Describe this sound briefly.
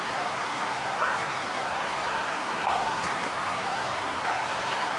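Steady running water, an even splashing hiss, with a few faint clicks over it.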